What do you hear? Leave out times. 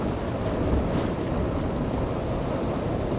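Rough surf and choppy waves rushing, with wind on the microphone.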